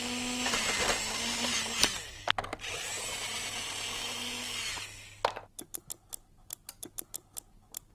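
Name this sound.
toy screwdriver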